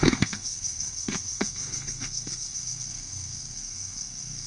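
Steady high-pitched insect chirring. Over it, in the first couple of seconds, a few knocks and scrapes of an aluminium pot against an aluminium platter as cooked rice is tipped out.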